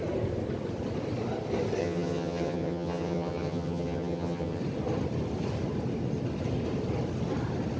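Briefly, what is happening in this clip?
Steady low rumble of a long Underground station escalator running, with indistinct voices of passengers around it, the sound held steady and unbroken.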